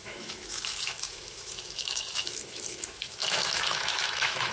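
Salt water poured in a thin stream from a jug onto a bowl of shelled sunflower seeds, splashing and trickling among the kernels. The pour grows louder about three and a half seconds in.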